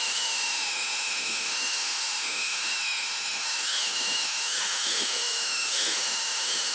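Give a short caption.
Angle grinder with a wire wheel brush, scouring rust off a cast-iron vise body.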